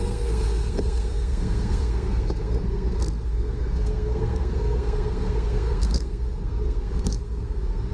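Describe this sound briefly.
Steady wind and road rumble from riding at racing speed on a bicycle, picked up by an action camera's microphone.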